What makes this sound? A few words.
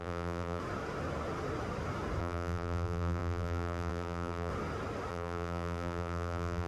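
rain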